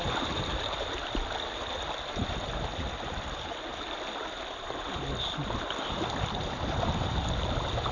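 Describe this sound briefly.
Stream water running steadily over the riverbed.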